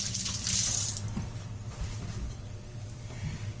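Kitchen sink faucet running as fingers are rinsed under it; the water shuts off about a second in.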